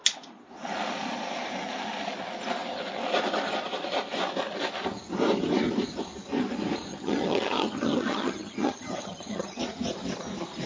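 Two clicks from a butane torch's igniter, then the gas flame catches and hisses steadily as it is played over a hanging lamb carcass, singeing it. The hiss grows louder and more uneven about halfway through.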